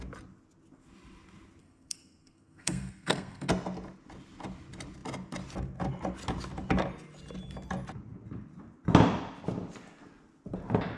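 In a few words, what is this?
power drill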